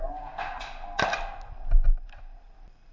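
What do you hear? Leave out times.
Footsteps and gear knocking as a player moves, with low bumps on the head-mounted camera.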